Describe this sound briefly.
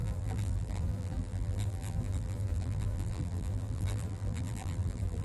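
Felt-tip marker pen writing Chinese characters on paper: soft scratching strokes over a steady low hum.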